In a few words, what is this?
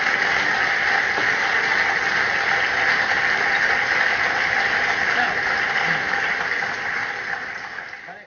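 audience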